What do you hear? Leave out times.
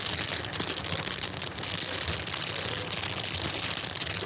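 Black Cat 'Quiet' ground fountain firework spraying sparks: a steady hiss thick with fine crackling, with no bangs.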